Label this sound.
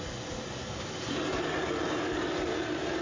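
wok burner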